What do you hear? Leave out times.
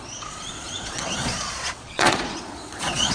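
A 1/10-scale RC short course truck jumping off ramps and landing, over and over.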